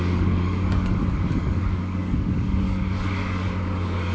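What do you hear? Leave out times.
Ventrac 4500Z compact tractor's diesel engine running steadily under a KX480 snowblower attachment.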